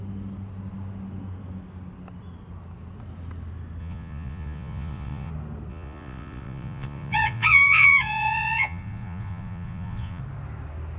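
A rooster crowing once, about two-thirds of the way in: a short first note, then a longer call that steps down in pitch and holds, lasting about a second and a half.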